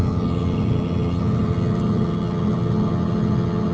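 Yamaha 3 hp two-stroke outboard motor running steadily at one even pitch, pushing the inflatable boat on the plane at about 22 km/h.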